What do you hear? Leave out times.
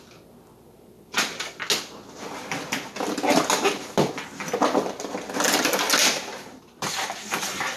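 Plastic food packaging crinkling and rustling as groceries are pulled out of a fabric bag and set down on a wooden table, with irregular crackles and light knocks.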